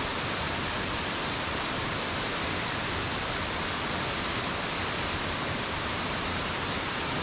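Rushing water of a mountain stream in spring runoff, loud and steady, cutting off suddenly near the end.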